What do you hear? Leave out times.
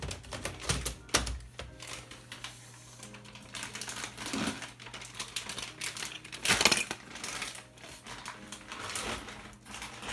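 Plastic toner cartridges being lifted out of and seated into an HP Color LaserJet's cartridge drawer: an irregular run of plastic clicks, knocks and rattles.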